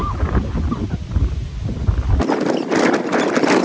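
Wind buffeting a phone microphone, with a few faint, distant shrieks. About two and a half seconds in the wind cuts out and close, loud scuffling and rustling takes over, with quick sharp knocks.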